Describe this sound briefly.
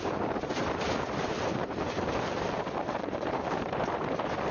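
Loud, steady rush of wind buffeting the microphone over the running and rattling of a truck on a rough dirt road, heard from its open-sided cargo bed, with frequent small jolts.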